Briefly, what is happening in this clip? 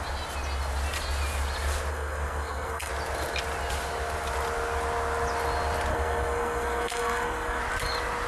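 Hand pruning shears snipping apricot branches.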